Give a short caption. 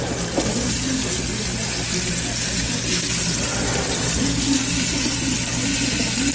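Kitchen tap running onto vegetables and fruit in a stainless steel sink, water splashing steadily as the produce is rinsed.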